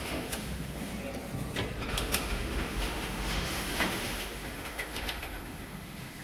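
Passenger lift doors sliding shut, with scattered clicks and rattles from the door mechanism.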